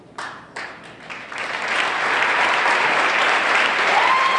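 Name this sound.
audience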